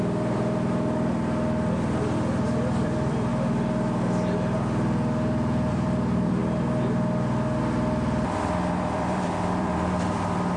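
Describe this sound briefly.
Fishing boat's engine heard on board while under way.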